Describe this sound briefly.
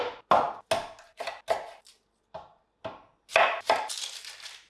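Kitchen knife work on plastic cutting boards, with clinks of glass bowls.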